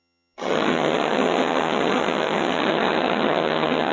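Steady, even rushing background noise of a bar room, cutting in about half a second in after a brief silence.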